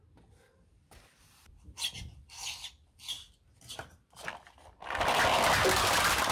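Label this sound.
plastic crushing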